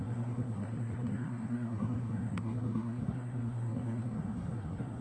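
Boat motor running steadily with a low hum; its lowest tone drops away about four seconds in.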